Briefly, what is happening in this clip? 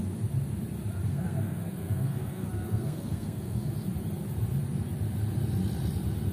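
Steady low rumbling background noise with a fluttering level.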